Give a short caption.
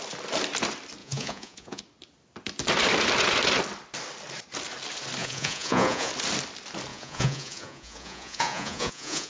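Paper and plastic packaging rustling and crinkling as grill parts are handled and unpacked.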